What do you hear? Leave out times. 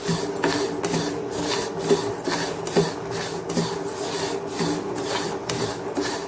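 Black sesame seeds being stirred and scraped around a pan as they dry-roast: quick, repeated rasping strokes of a spatula against the pan and seeds, with a steady hum underneath.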